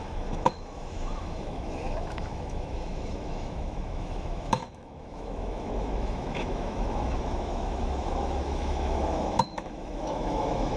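City street noise heard while walking a sidewalk: a steady low rumble of passing traffic, with four sharp clicks spread through it.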